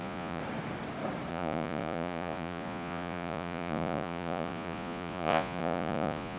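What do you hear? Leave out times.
Oxy-acetylene torch flame (DHC2000, #2 tip at low pressure) hissing steadily while it melts a pure cast iron filler rod into a cast iron intake manifold.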